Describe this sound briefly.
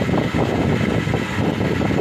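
Steady rushing noise, like air blowing across the microphone.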